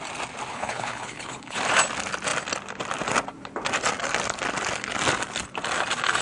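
Brown paper and a plastic bag crinkling as they are handled, with small metal parts clinking inside the bag.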